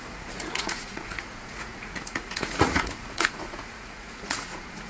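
Cardboard shipping box being turned over and handled: scattered light rustles, scrapes and taps, the loudest a knock about three seconds in.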